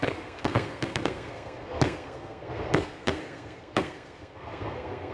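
Aerial salute shells bursting in a fireworks finale. A quick volley of sharp bangs in the first second or so is followed by four single loud reports spaced about a second apart, each with a rolling echo, and the noise then fades to a low rumble.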